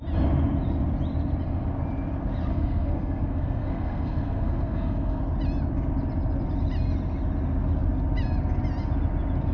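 Wind buffeting the microphone in a steady low rumble, with a faint steady hum underneath and small bird chirps now and then, more of them near the end.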